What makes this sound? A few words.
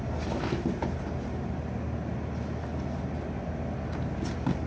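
cardboard box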